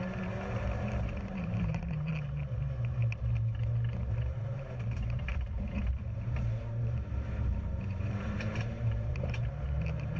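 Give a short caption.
Racing car's engine heard from inside the cabin, revving up through the gears and easing off again several times as it is driven around a wet track, over a steady rumble of road and tyre noise with scattered light clicks.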